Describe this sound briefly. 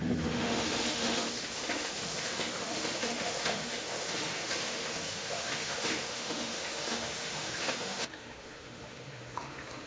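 Plastic toilet cistern flushed by pulling a makeshift wire rigged in place of its handle.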